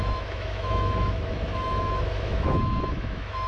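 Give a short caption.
A Bobcat mini excavator's diesel engine runs steadily as the machine tracks up a tilted truck deck.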